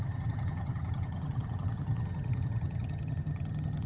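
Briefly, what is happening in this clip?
Harley-Davidson Road Glide Special's Milwaukee-Eight V-twin idling steadily through its exhaust, with a deep, even pulsing note.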